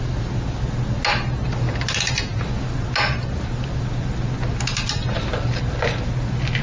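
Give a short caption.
Ratcheting torque wrench on a motorcycle heel peg bolt: sharp single clicks and short quick runs of ratchet clicking as the handle is worked back and forth during tightening.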